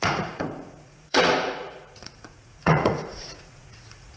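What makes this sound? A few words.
hammer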